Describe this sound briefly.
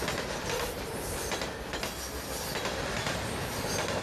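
Freight train of loaded flatcars rolling past at close range: a steady rumble with the repeated clickety-clack of steel wheels over the rail joints.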